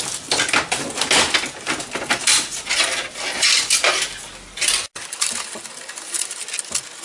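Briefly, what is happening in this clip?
Plastic parts of a Brother MFC-J425W inkjet printer being handled and fitted back together by hand.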